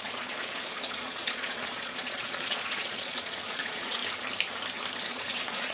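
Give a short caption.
Beef curry sizzling and bubbling in its thick spiced gravy in a wok while a wooden spatula stirs it: a steady sizzle with many small crackles. The meat is being fried down in its masala (kosha), stirred so it does not stick to the bottom.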